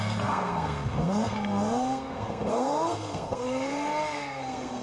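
BMW E30 rally car engine revving hard as it accelerates past and away. The pitch climbs in each gear and drops at quick upshifts about one, two and three and a half seconds in, then holds.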